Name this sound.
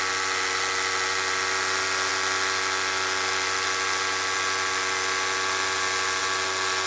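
hammer drill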